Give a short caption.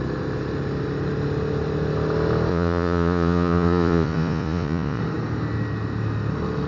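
Honda CB300R's single-cylinder engine pulling hard under acceleration.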